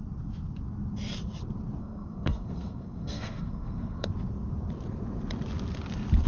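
Scrapes and rustling from someone moving about and handling things. A sharp click comes about two seconds in and another near the middle, and a dull thump near the end is the loudest sound.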